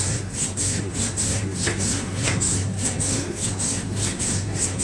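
Hands rubbing a leg in brisk massage strokes, a quiet, even rhythm of about three to four rubbing strokes a second.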